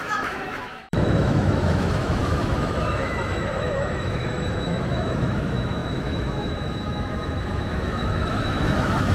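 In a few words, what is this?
amusement ride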